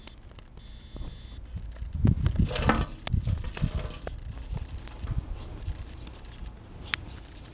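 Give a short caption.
Lizard's claws scrabbling and skittering on the bottom and sides of a stainless steel sink in irregular bursts, with scattered sharp clicks: the lizard is trapped and cannot climb the slick metal.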